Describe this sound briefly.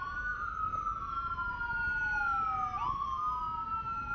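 Ambulance siren wailing, two overlapping tones each sweeping slowly up and down, over low city traffic rumble.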